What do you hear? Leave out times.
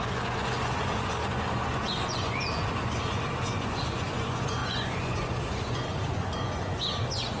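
Town ambience.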